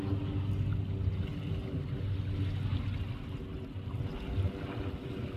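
Steady, low engine drone at an even pitch, dipping slightly in loudness about four seconds in.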